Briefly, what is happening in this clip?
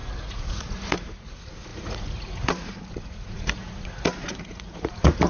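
Knife cutting up a fish and striking a cutting board: a string of sharp, uneven knocks.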